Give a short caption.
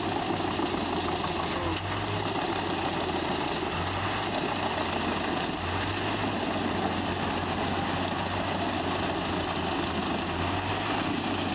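Large truck-mounted wood chipper running steadily under load as whole logs are fed into it: a heavy engine hum that dips and rises a little as the logs go in, under the continuous grinding noise of the chipping.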